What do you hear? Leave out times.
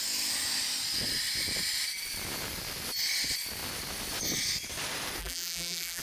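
Handheld electric angle grinder with a cutting disc grinding into a white stone statue: a steady, loud, hissing grind, broken by a few short gaps where the disc leaves the stone.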